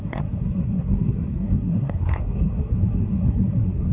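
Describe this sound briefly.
Car driving on a snow- and ice-covered road, heard inside the cabin: a steady low road and engine rumble, with scattered light clicks.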